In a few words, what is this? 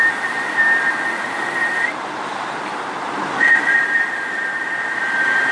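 tone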